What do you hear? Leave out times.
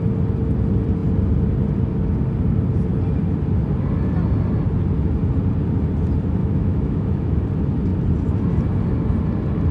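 Airbus A320-214 cabin noise during the descent: the steady roar of its CFM56 engines and the airflow past the fuselage.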